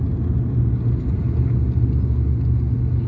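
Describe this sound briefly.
Steady low cabin rumble of a jet airliner taxiing, heard from inside the cabin.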